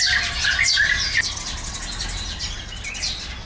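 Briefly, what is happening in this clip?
Oriental white-eyes and sparrows chirping and twittering together as a flock, a constant jumble of quick high notes.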